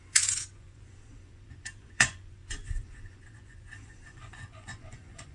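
A short scrape, then a sharp click and a run of faint small clicks: a hand screwdriver being set into and working small screws on a metal cavity-filter lid.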